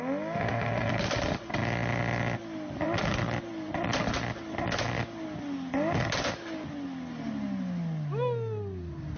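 Nissan Skyline GT-R's twin-turbo straight-six being revved hard in a series of blips, its pitch rising and falling, with loud sharp cracks from the exhaust during several of the revs. In the second half one long rev falls away slowly.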